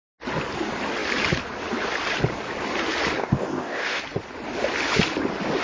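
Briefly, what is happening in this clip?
Silence.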